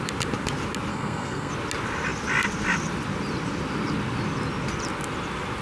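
Outdoor background hiss with a few sharp clicks, and two short, harsh animal calls about two and a half seconds in.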